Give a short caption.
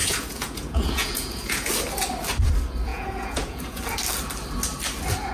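Kitchen handling noises as raw steak pieces and their plastic packaging are worked.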